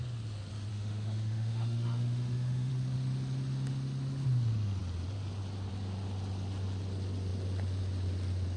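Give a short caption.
A low engine drone runs steadily.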